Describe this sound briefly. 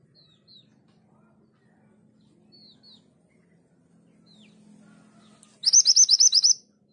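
A minivet calling.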